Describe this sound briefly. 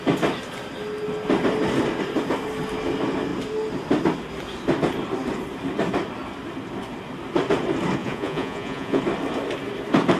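Inside a JR Special Rapid Service electric train running at speed: a steady rumble from the running gear.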